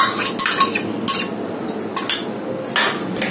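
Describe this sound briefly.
A spoon clinking and scraping against metal cookware while ingredients are mixed.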